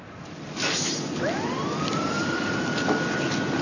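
A siren rising in pitch, then holding one steady note, over steady outdoor traffic noise, with a brief whoosh about a second in.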